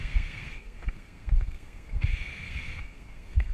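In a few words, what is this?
footsteps and breathing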